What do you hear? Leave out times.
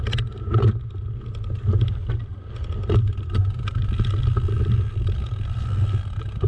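Mountain bike riding fast along a forest dirt trail.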